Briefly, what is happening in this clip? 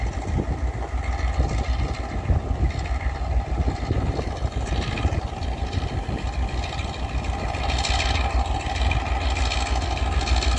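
EMD G22U diesel-electric locomotive with its 12-cylinder two-stroke engine running as it approaches at low speed.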